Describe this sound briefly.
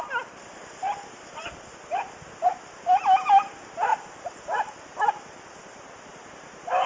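A pack of hounds baying as they run a track: a string of short, pitched yelps and barks.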